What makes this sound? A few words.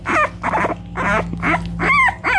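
puppy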